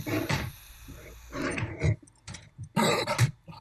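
A man's wordless vocal outbursts: a few short shouts with silent gaps between them.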